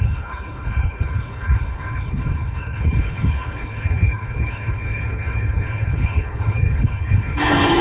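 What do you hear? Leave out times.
Approaching freight train locomotive with wind rumbling on the microphone.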